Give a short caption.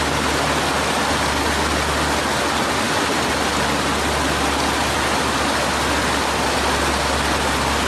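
Waterfall: a steady rush of falling water.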